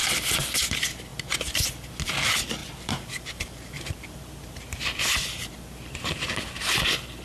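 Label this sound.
trading cards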